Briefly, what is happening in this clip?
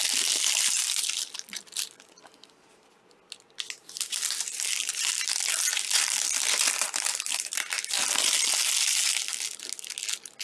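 Trading card pack wrappers crinkling and tearing as packs are ripped open and handled. It comes in three long stretches of dense crackle.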